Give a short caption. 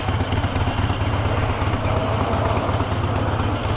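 Motorcycle engine running steadily.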